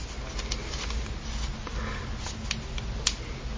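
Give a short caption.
Irregular small clicks and taps of screws, nuts and a plastic bearing being picked up and handled against a perforated metal C-channel while the bearing is fitted in place.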